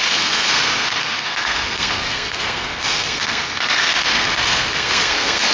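Steady hissing noise with scattered small clicks and crackles, swelling brighter about three and a half seconds in.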